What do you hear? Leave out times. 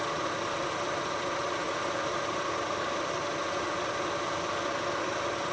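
Metal lathe running while a boring bar cuts the inside of a welded-seam tube housing: a steady machine hum with several held tones.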